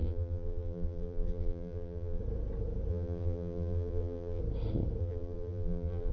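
Engine idling steadily, heard from inside the vehicle's cab, with a single light knock about five seconds in.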